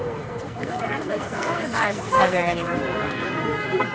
Broadway, New York, NY, USA - Street Vendors at Canal Street
Sound of various street vendors and clients in Canal Street, NY.
United States, 16 May 2021, 13:30